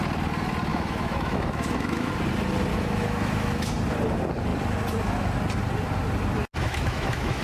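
Vintage tractor engines running at low speed as the tractors drive slowly past in a parade. The sound breaks off for an instant about three-quarters of the way through, and a second tractor, a John Deere-style two-cylinder, runs after the break.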